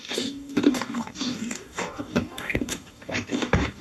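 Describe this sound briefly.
A person chewing mouthfuls of chicken curry and rice, with wet chewing and biting and many small, irregular sharp clicks.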